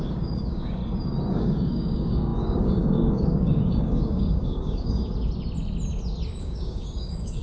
the nearby camping awakens, people rise tents and fix their lodges. forest ambience, frequently disrupted by aircrafts departing from Berlin Schönefeld airport.
(SD702, NT1A)